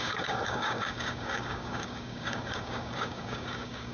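Parts of a Rossi Gallery .22 pump rifle's action being slid apart by hand: scraping and rubbing with a run of small clicks as a receiver cover piece slides off. One sharper click about two and a half seconds in.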